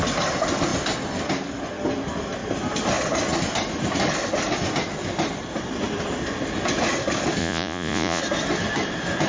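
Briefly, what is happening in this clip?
Two coupled Hitachi Class 385 electric multiple units running past, wheels clacking over rail joints and points with a continuous rolling rumble.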